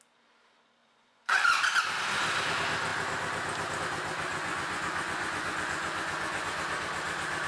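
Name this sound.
motorcycle engine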